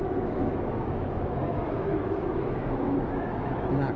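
Steady crowd chatter: many voices talking at once with no single one standing out.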